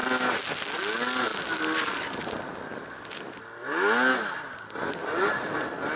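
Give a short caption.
Arctic Cat M8 snowmobile's two-stroke engine.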